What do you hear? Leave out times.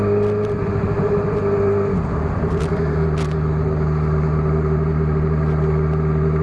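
Honda CB1000R's inline-four engine running at a steady cruise under way, with rushing wind noise.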